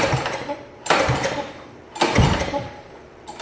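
Small vertical-shaft lawnmower engine being pull-started by its recoil starter. It cranks over in three rattling pulls about a second apart, with a weaker one near the end, and never fires: water has got into the carburetor and cylinder.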